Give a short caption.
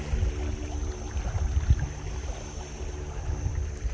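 Small waves lapping on a shallow pebble beach.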